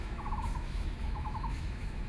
碧湖公園, Taipei City - Frogs sound
Frogs sound
Binaural recordings
Sony PCM D100+ Soundman OKM II